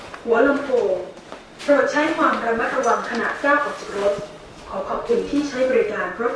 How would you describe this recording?
MRT Hua Lamphong in Bangkok, Thailand, 24, Jan, 2010